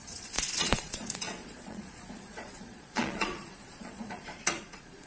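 A spoon spreading oil over a chapati in a flat pan, with rubbing and scraping strokes and a few sharp clicks of the spoon against the pan. The loudest scraping comes about half a second in.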